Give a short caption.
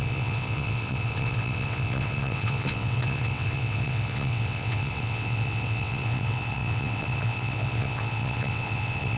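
Heater running with a steady low hum and a thin, steady high whine, with a few light clicks and knocks as the unit is pressed into place against the wall.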